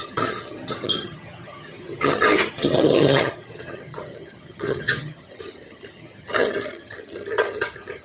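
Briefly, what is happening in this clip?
Long-nose pliers knocking and scraping against the metal parts inside an opened rice cooker's base, in irregular clinks and taps, some in quick clusters.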